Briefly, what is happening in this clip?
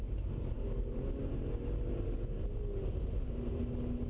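Audi RS4 B5's 2.7-litre twin-turbo V6 pulling hard, its note climbing several times and dropping back at each gear change, heard inside the cabin over heavy road and wind noise.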